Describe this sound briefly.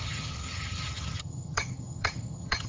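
A hammer tapping repeatedly on a calcite-filled fossil clam, chipping it open to expose the crystals.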